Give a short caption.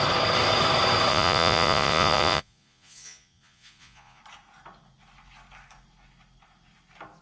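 Bridgeport milling machine's spindle running steadily while a drill bores out a broken stud in a cast turbo manifold.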